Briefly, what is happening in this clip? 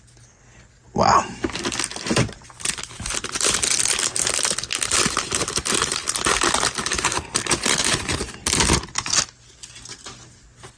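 A baseball card pack being torn open by hand.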